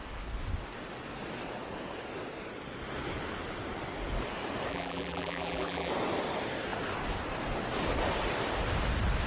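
Sea surf washing onto a sandy beach, a steady rush of breaking waves that swells toward the end, with wind buffeting the microphone.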